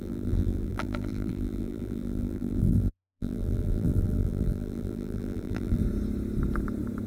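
Wind rumbling on the microphone over a steady low hum, with a few faint clicks from handling the rod and reel. The sound cuts out briefly about two and a half seconds in.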